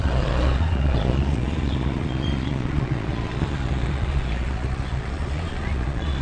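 Busy market ambience: indistinct chatter of a crowd of shoppers over a steady low rumble.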